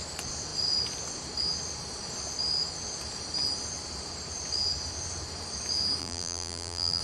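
Chorus of rainforest night insects: a steady high-pitched ringing, with a shorter high pulse repeating about once a second.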